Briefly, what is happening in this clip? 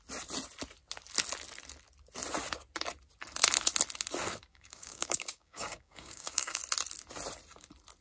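Clear crunch slime with crunchy blocks mixed in, squeezed and kneaded by hand, giving dense, irregular crackling crunches.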